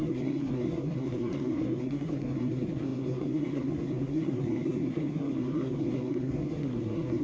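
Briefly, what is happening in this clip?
Steady drone inside an airliner cabin in flight: engine and airflow noise heard from a window seat, a constant low hum with a hiss above it.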